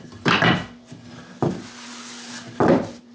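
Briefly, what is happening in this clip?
Pneumatic nail gun firing into wooden jig pieces.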